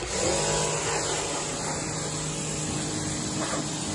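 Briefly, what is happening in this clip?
Short hisses of an aerosol engine degreaser can.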